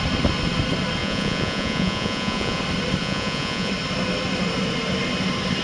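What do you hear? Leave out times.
Delta WASP 3MT large-format 3D printer with pellet extruder running.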